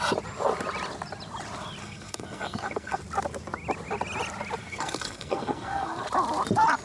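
Chickens clucking in short, scattered calls, the loudest one near the end, with light clicks and squelches of hands mixing wet chopped greens in a plastic tub.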